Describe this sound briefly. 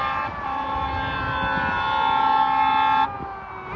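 Fire engine's siren sounding as the truck approaches: the siren rises quickly.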